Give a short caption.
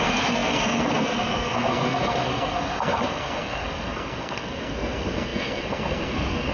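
Thameslink Class 700 electric multiple units running through the station: a continuous rumble of wheels on rail.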